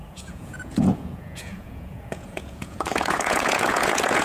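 Audience applause breaks out about two and a half seconds in: many hands clapping together in a dense, steady patter that keeps going.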